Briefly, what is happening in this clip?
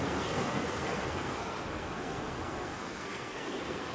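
Surf washing over shore rocks.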